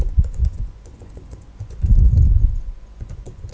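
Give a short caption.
Typing on a computer keyboard: key clicks coming in several short runs, each run with a dull low knock underneath.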